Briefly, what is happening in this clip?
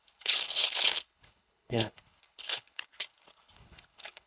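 Sticky packing tape being peeled off plastic bubble wrap in short, irregular rips, with the wrap crinkling.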